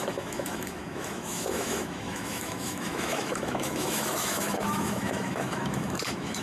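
Handling noise of a spinning fishing reel and its cardboard packaging: scattered light clicks and taps, with a louder stretch of rustling around the middle and a sharp tap about four and a half seconds in.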